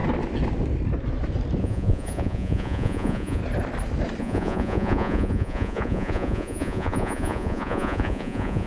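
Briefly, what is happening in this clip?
Mountain bike riding fast down a rough dirt trail: a continuous rumble of knobbly tyres over dirt, roots and stones, with the chain and frame rattling and wind buffeting the microphone.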